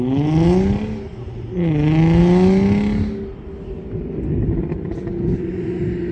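Car engine accelerating hard on a drag run: its pitch climbs, drops at an upshift about two seconds in, climbs again, then settles into a steady drone for the last few seconds.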